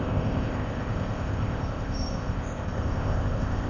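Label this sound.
emergency vehicle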